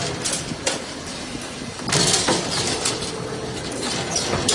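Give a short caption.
Automatic 2D wire bending and butt welding machine running, with repeated sharp metallic clicks and clanks, several short bursts of hiss and a faint steady hum underneath.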